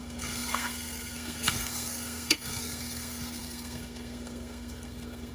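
A spoon stirring chicken and fenugreek leaves in cream in a stainless steel pan, the food sizzling. There is a scraping hiss for the first half, and the spoon clinks sharply against the pan twice, about one and a half and two and a half seconds in. A steady low hum runs underneath.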